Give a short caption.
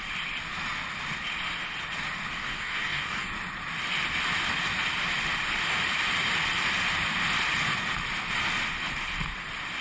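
Wind rushing over the microphone of a bike-mounted GoPro Hero 2, mixed with the tyre noise of a Specialized Camber mountain bike rolling fast downhill on a tarmac lane.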